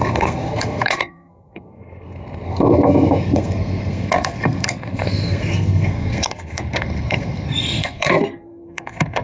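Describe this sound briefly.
Metal parts of a Great States hand reel mower clinking, knocking and scraping as it is handled and put back together.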